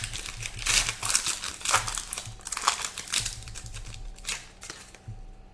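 Foil wrapper of a 2017 Impeccable football card pack being opened by hand, crinkling in a run of sharp crackles that thin out about five seconds in.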